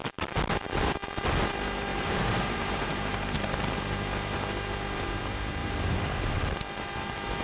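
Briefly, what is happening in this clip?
Audio of an Aurora 90GT micro drone's analog FPV feed during flight: a loud, steady buzz of several fixed tones over hiss.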